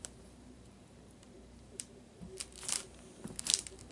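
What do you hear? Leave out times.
Nike Air Bakin basketball sneakers shuffling, stepping and turning on a wooden floor: scattered short scuffs, squeaks and creaks of the soles and uppers, some in quick clusters. A faint steady hum lies underneath.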